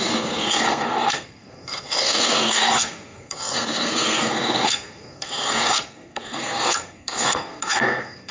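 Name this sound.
file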